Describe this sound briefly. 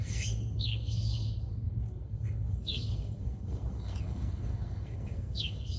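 Small birds chirping in short, scattered high calls, some in quick runs, over a steady low hum.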